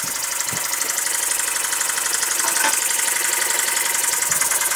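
Court Lodge MK1 model steam engine running fast: a rapid, even chuff of exhaust steam that grows slightly louder, with one sharp click about three seconds in.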